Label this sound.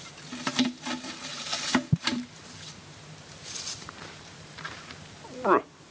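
moose call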